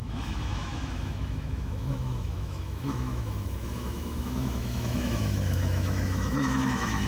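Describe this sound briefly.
Ferrari GTC4Lusso's engine running at low revs as the car pulls slowly along.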